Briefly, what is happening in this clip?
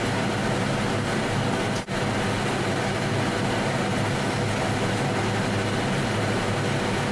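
Steady mechanical hum with a hiss over it, broken by three very brief dropouts.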